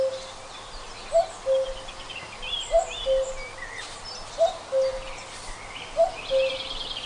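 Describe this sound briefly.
Garden birdsong.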